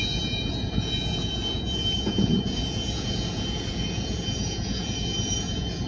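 Slow-moving freight train of grain hopper cars rolling past with a low rumble and a steady high-pitched whine of several tones at once, which stops shortly before the end. A louder low thump comes about two and a half seconds in.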